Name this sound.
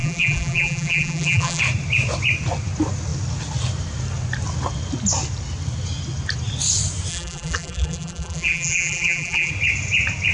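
bird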